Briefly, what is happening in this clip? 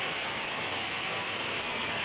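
Steady rain falling on dense garden foliage: an even hiss that holds level throughout.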